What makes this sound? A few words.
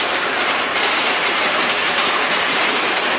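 construction machinery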